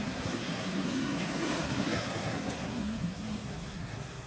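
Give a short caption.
Mitsubishi Triton pickup truck's engine running as it pulls away.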